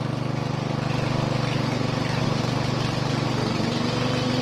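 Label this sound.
chaff cutter engine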